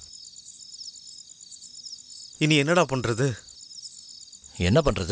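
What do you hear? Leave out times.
Crickets chirping steadily in an evenly repeating high-pitched pattern.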